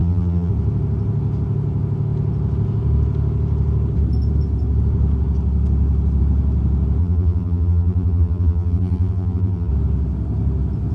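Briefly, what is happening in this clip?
City bus engine and drivetrain heard from inside the passenger cabin.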